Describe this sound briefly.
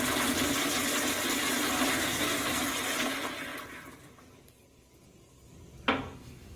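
Commercial toilet with a chrome flushometer valve flushing.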